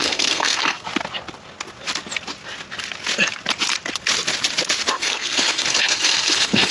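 Footsteps crunching and rustling through dry leaves and twigs, with scattered irregular clicks and one heavier thud about six and a half seconds in.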